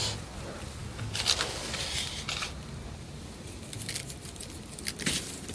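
A plastic squeeze bottle squirting sauce in three short hissing bursts over the first few seconds, then light clicks and crackles of hands handling the food.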